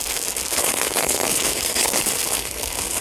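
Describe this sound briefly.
Clear plastic packaging crinkling and rustling as a pair of leather gloves is unwrapped by hand.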